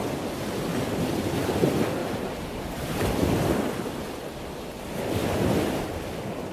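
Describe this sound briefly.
Surf washing onto a beach.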